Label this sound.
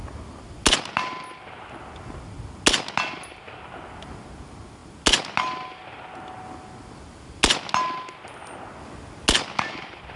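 rifle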